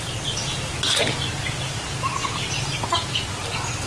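Chickens clucking in short scattered calls, with one short, sharp, loud sound about a second in, over a steady low background hum.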